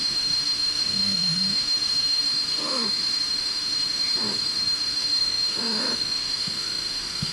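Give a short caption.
A steady, high-pitched insect chorus drones without a break.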